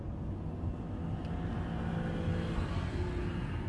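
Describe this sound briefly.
Car driving, heard from inside the cabin.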